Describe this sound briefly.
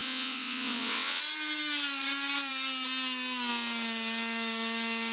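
Renovator 250-watt oscillating multi-tool running with a steady high whine, the pitch sagging and recovering several times as its round segment saw blade bites into a weathered wooden board.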